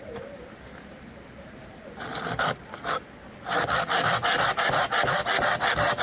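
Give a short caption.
Hand saw cutting through a tree branch in quick back-and-forth strokes.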